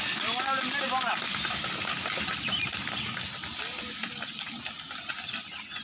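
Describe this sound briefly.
A pair of bullocks hauling a hay-laden cart along an asphalt road: a stream of hoof clops and the cart rolling.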